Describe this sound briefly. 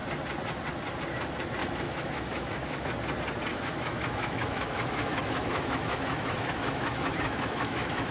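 Alliance accumulation conveyor table running: its blue modular plastic belt clatters over the table in a fast, even rattle, with its side-mounted drive motor running underneath.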